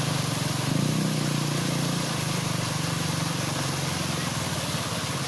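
A vehicle engine idling steadily, heard over a steady hiss.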